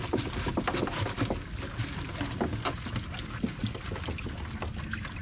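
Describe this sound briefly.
Irregular knocks, clatter and splashing aboard a small wooden boat, over a steady low rumble.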